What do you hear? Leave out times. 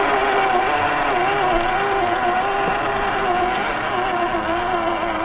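Traxxas TRX-4 Defender RC crawler's electric motor and gearbox whining as it drives.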